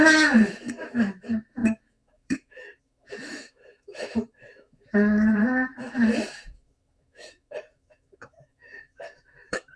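Pocket trumpet blown by an unpractised player: a held note at the start that sags in pitch, then short breathy sputters and squeaks, a second held note about a second long around the middle, then more scattered short sputters.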